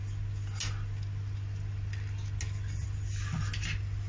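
Metal rods and plastic frame pieces of a fish net breeder clicking and knocking as they are handled and fitted together: one sharp click about a second in, a fainter one midway, and a few knocks near the end, over a steady low hum.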